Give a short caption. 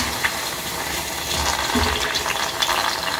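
Hot oil bubbling and sizzling quietly around two karchikai, stuffed sweet pastries, deep-frying in a kadai on low heat, with a few faint ticks.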